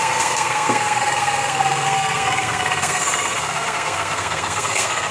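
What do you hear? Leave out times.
A machine's whine slowly falling in pitch, over a steady workshop hum, with two sharp clicks and a short rustle of glass wool being handled.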